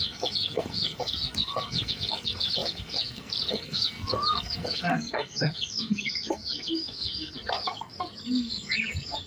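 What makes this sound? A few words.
chicken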